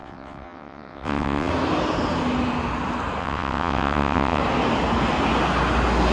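Loud, steady rush of road traffic, like a vehicle passing close by, with a low rumble building toward the end. It starts suddenly about half a second in and cuts off suddenly near the end, after faint outdoor ambience.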